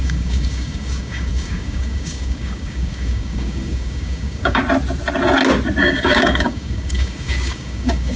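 Low steady room hum with light handling noises, then a short burst of rustling with two sharp knocks about five and a half seconds in.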